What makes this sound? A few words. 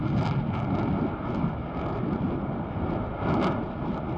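jet engine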